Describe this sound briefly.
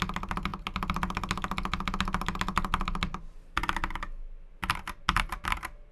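Typing on a Next Time 75 hotswap mechanical keyboard in stock form, before its foam and tape mods, fitted with Durock Moss linear switches and PBT keycaps.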